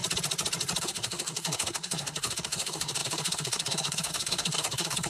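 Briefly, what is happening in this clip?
Antique treadle sewing machine running steadily while embroidering, its needle stitching fast.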